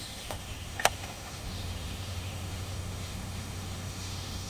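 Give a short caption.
Birds calling around the lake, with repeated rapid trills and sweeping calls.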